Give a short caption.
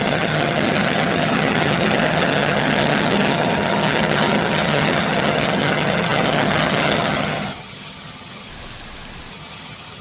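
A US Coast Guard MH-65 Dolphin helicopter running on the ground.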